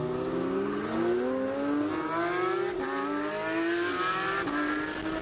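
A sports car's engine accelerating hard through the gears, loud, its pitch climbing and dropping back at each upshift several times.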